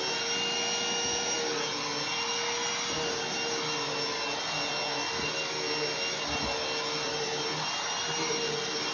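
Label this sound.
hand vacuum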